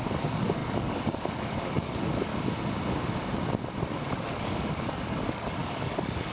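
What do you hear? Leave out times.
Motorcycle riding noise: wind buffeting the microphone over engine and road rumble.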